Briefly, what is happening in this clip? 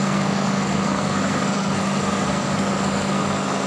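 Diesel engines running steadily in a ship's engine room: a constant drone with a steady hum.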